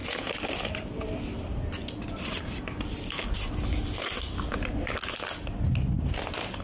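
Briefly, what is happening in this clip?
Folded paper gift bags being handled.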